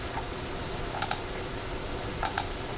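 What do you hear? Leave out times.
Sparse clicks from working a computer keyboard and mouse.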